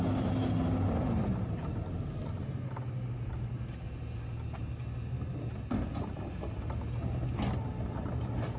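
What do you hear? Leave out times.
Autocar ACX rear-loader garbage truck's diesel engine running at idle.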